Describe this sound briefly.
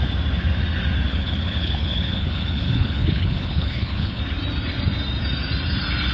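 Amtrak Superliner double-deck passenger cars rolling past, a steady rumble of wheels on rail that eases slightly as the train draws away.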